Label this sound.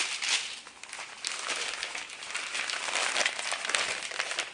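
plastic bag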